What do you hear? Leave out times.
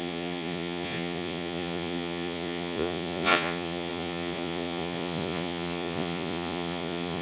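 Residual noise of a phonostage at high gain, heard through the speakers: a steady hiss ("rush") with a faint hum under it, the hum largely filtered out by one SP capacitor pack in the power supply chain.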